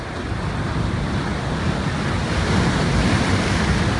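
Ocean surf breaking and washing over a rocky shore, a steady rush with some wind, building a little in the second half.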